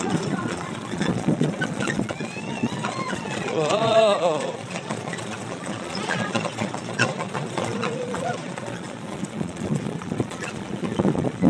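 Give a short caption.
A cow-painted barrel train rolling over a dirt track: a steady low rumble with knocks and rattles from the wheels and cars.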